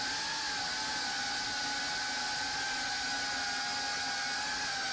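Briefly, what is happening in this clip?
Brushless motors and propellers of a GEPRC Cinelog 35 cinewhoop FPV drone in flight: a steady high-pitched whine whose pitch wavers slightly with throttle.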